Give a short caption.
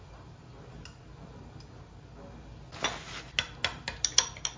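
Metal spoon stirring mayonnaise in a small glass bowl. There are a couple of single clinks.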